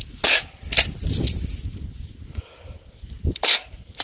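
A Gopher Hawk gopher trap being handled and pulled from the soil: a few sharp snaps and clacks, one about half a second in, another about a second in and a close pair about three and a half seconds in, over a low handling rumble.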